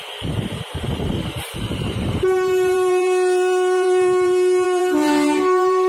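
WAG-7 electric freight locomotive passing with a noisy rumble, then sounding its horn: one long steady note starting about two seconds in and held for about four seconds, with a second, lower note joining briefly near the end.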